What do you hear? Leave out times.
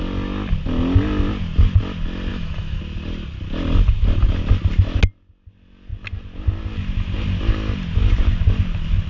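Dirt bike engine revving up and down as the bike is ridden over rough trail, with rattling and knocking from the bike over the ground.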